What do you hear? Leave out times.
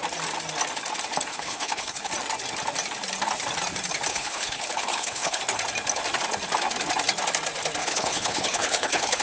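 Mule-powered wooden treadmill driving a belt-driven corn chopper: a steady, rapid mechanical clatter of the running machinery as cornstalks are fed in.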